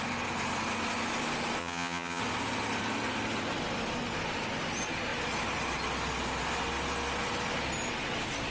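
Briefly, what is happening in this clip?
Mercedes-Benz diesel bus engine running, its engine speed rising and falling several times as it pulls and changes gear.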